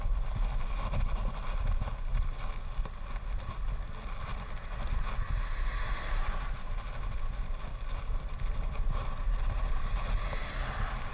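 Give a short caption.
Wind buffeting a bicycle-mounted camera's microphone while riding along a road, over a steady low rumble, swelling a few times.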